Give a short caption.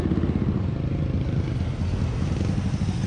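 Motorcycle engine running steadily, loud and close.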